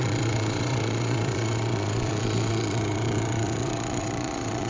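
Refrigeration vacuum pump running with a steady, even hum while it pulls a vacuum on the suction line and compressor sump.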